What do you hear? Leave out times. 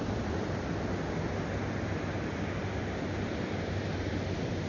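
Ocean surf breaking and washing up a sandy beach: a steady rumble of surf.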